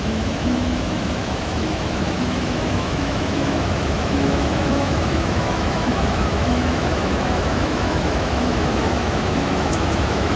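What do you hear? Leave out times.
Waterfall: a steady, even rushing of falling water.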